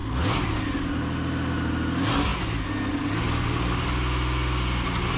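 Ford Barra 4.0 L straight-six test engine running with no load on it, blipped twice so that the revs rise and fall quickly, otherwise running steadily.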